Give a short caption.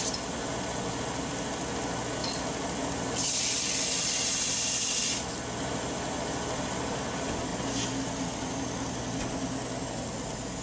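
Delta Industrial vertical belt sander switched on and running.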